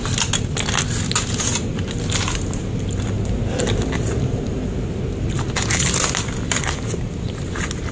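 Aluminium foil crinkling as it is peeled open from around a wrapped kebab by hand: faint, irregular crackles, busier about five and a half seconds in.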